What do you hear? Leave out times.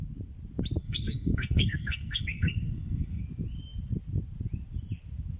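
Bulbul singing.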